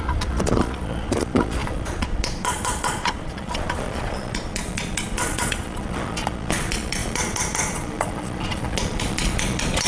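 Rapid light metallic taps of a small hammer on a valve stem seal driver, pressing new valve stem seals onto the valve guides of a BMW 30d diesel aluminium cylinder head. The taps change in sound once a seal is fully seated on its guide.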